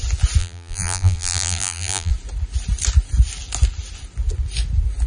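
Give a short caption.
Dry dead branches and twigs being snapped off by hand: an irregular run of sharp cracks and snaps, with rustling of the twigs in between.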